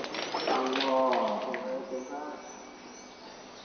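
Water running and splashing from a wall tap during ritual ablution washing, with a man's voice briefly in the middle. About halfway through the splashing stops and only a quiet background with a few faint high chirps remains.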